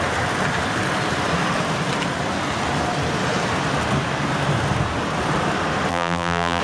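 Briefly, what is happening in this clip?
Model trains running on a layout.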